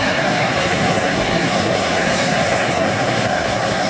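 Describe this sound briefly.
Crop-dusting helicopter with spray booms running at close range.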